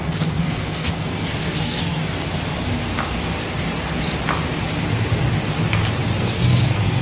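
A bird chirping, one short high chirp about every two and a half seconds, over a steady low hum. A few light clicks from a plastic fork working through the food bowl.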